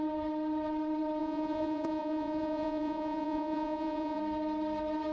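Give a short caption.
Horn of a suburban electric local train, heard up close from the leading coach: one long, loud, steady blast of several tones sounded together.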